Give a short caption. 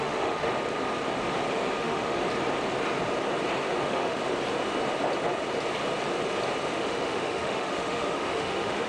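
Budd R32 subway cars running at speed, heard from inside: a steady loud rumble of wheels on rail with a constant whine.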